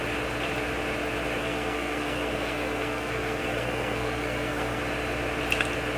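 Steady hum and hiss, like a fan or shop background. Near the end come two quick light taps, as the main jet is tapped down to drive the brass needle jet out of a Kawasaki H1 carburettor body.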